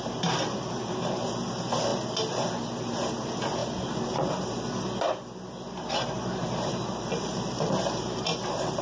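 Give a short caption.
Homemade potato fries sizzling in butter in a skillet, with a utensil clicking and scraping against the pan as they are stirred.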